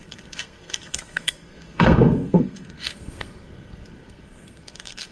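Screwdriver and small metal parts being handled while the Phillips screws come out of a motorcycle gas cap lock: faint scattered clicks and ticks, with one louder knock about one and a half seconds in.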